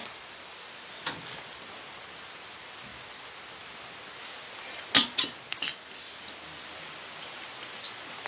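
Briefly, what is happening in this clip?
Scattered metal clicks and knocks from a bicycle being handled and adjusted.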